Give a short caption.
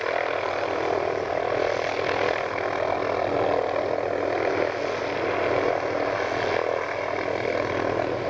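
Light utility helicopter hovering in place: steady rotor and engine noise with a constant whine.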